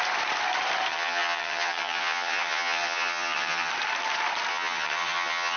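A large audience applauding steadily, with a few voices calling out over the clapping.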